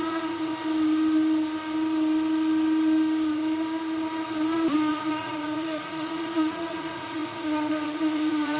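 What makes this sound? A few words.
orbital sander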